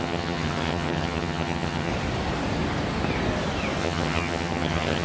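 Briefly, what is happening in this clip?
Steady rush of running water.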